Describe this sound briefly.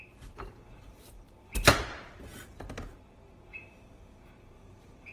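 Chef's knife cutting a carrot lengthwise on a plastic cutting board: scattered knocks of the blade on the board.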